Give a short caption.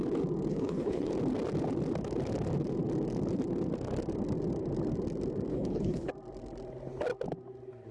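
Wind rushing over the microphone with road rumble as a road bike rides along at speed.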